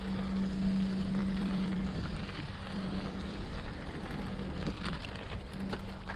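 Riding noise from a bicycle on the move: wind buffeting the chest-mounted camera's microphone over tyre and road rumble. A steady low hum drops out a few times, and a few light rattles come about four and a half seconds in.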